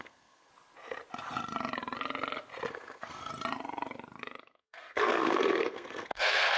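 Leopard calling: a run of hoarse, rasping roars, then two louder, rougher snarls about four and a half seconds in.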